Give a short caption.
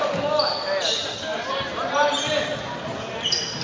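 Echoing gym sounds of a basketball game: indistinct voices calling out on and around the court, with a basketball bouncing on the hardwood floor.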